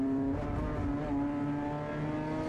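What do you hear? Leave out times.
A Spec Miata's four-cylinder engine heard from inside the cabin at racing speed.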